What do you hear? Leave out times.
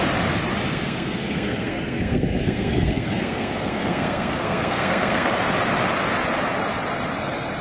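Surf breaking on a sandy beach, a steady wash of waves with wind buffeting the microphone.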